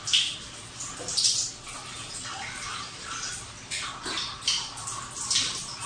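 Water splashing as hands scoop it from a bathroom sink and splash it up, in about half a dozen irregular splashes and drips.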